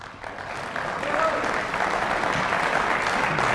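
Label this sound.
applause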